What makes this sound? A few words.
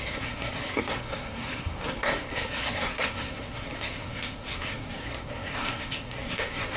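packaging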